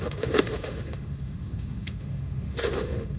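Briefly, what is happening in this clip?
Small sticks of split kindling wood being set down and knocking against each other on stone pavers: a scattered series of light wooden knocks and clatters, some in quick clusters. Under it runs a steady rumble of wind on the microphone.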